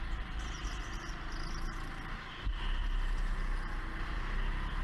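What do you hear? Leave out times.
Racing go-kart running at speed, heard from on board: a steady mechanical drone with a noisy rush over it and a faint tone that slowly shifts up and down.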